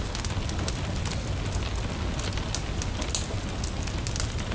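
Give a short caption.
Wood fire crackling with frequent scattered sharp pops, over a steady hiss of light rain and a low rumble.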